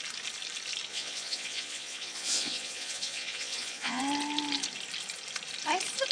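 Meat and sausages sizzling in a grill pan, a steady hiss with scattered crackles and spits. Two short hums from a voice come about two-thirds through and near the end.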